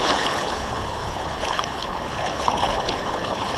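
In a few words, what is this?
ocean waves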